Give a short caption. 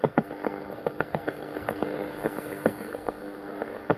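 ITT Schaub-Lorenz Clock Radio 101 giving static and hiss with faint steady hums as it is tuned across the shortwave band without finding a station.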